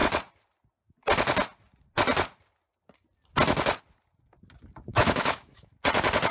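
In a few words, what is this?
machine gun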